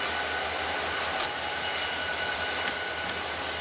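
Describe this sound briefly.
Diesel-hauled freight trains passing.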